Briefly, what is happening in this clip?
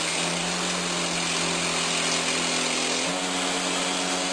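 Stihl 361 two-stroke chainsaw engine running flat out on a dyno stand.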